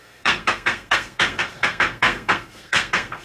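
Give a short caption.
Chalk writing on a blackboard: runs of quick, sharp taps and scratching strokes as characters are written, in four groups with short pauses between them.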